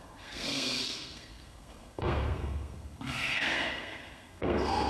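A man breathing hard in two heavy exhales, winded after a set of dumbbell swings. Between the breaths come two sharp thuds as dumbbells are set down on the gym floor, about one and a half seconds in and again near four and a half seconds in.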